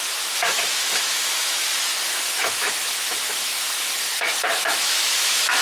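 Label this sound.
knocks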